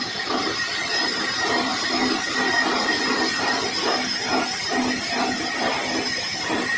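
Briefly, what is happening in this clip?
Horizontal band sawmill running through a log: a steady high-pitched whine over a hiss.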